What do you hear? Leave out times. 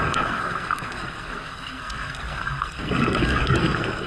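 Scuba regulator breathing heard underwater.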